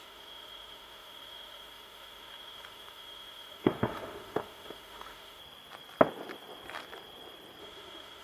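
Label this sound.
fireworks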